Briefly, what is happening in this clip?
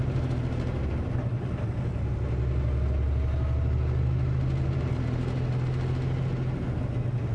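Semi-truck diesel engine and road noise heard from inside the cab while driving, a steady low drone.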